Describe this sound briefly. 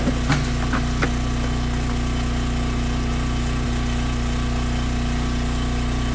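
An engine idling steadily, with a constant low hum that does not rise or fall.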